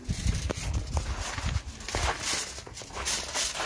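Footsteps in slide sandals on a wet tiled and concrete floor, an uneven series of soft thuds with a few sharp knocks.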